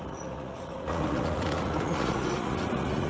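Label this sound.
garbage truck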